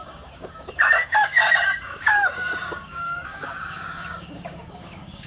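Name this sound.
chicken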